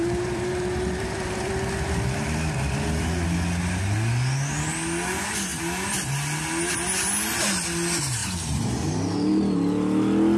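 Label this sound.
car engine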